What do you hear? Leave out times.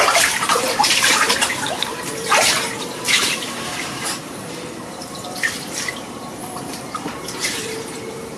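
Water splashing and sloshing as a monkey swims through a shallow inflatable paddling pool: a sharp splash.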